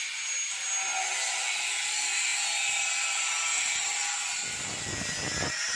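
Handheld electric angle grinder running at full speed, cutting through thin rusty sheet steel with a steady high whine and hiss. About three-quarters of the way through, the sound turns rougher and uneven as the grinder bites into a rusted motorcycle body shell.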